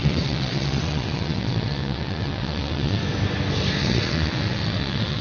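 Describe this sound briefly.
Steady rumble of traffic on a busy main road, with wind buffeting the phone's microphone.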